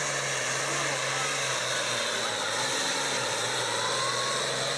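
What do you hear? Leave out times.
Diesel engine of a super farm class pulling tractor running at full throttle under heavy load as it drags a weight-transfer sled, a loud steady engine note.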